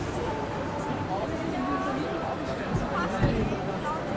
graz i. - weihnachtsmarkt am eisernen tor
weihnachtsmarkt am eisernen tor